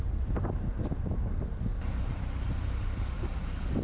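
Car driving, heard through a camera mounted on the outside of the car: a steady low rumble of wind buffeting the microphone mixed with engine and tyre noise.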